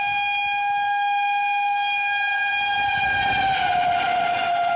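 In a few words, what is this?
train horn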